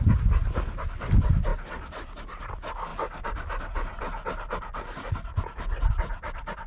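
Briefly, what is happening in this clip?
Hunting pointer dog panting rapidly and steadily.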